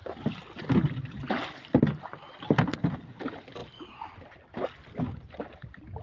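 Water slapping irregularly against the hull of a small boat at sea, with scattered knocks and clicks of gear handling and some wind on the microphone.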